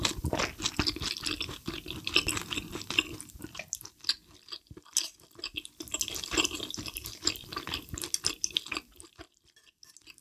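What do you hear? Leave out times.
Close-miked eating of creamy rose cheese pasta.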